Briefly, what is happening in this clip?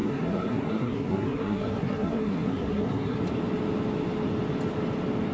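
Cabin noise of an Air India Boeing 787 Dreamliner in cruise flight.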